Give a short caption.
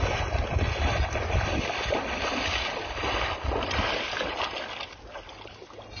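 Water swishing and splashing as a person wades through shallow river water, getting louder as he comes closer, with wind rumbling on the microphone.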